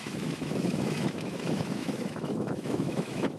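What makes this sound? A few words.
wind noise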